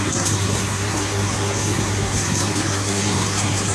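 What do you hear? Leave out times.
Aquarium water bubbling steadily from an air-bubble curtain, over a steady low hum from the tank's pump.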